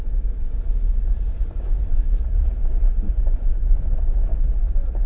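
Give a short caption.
Jeep Wrangler driving slowly along a gravel lane, heard from its bonnet: a steady low rumble of engine, tyres and wind, with scattered small ticks from the gravel.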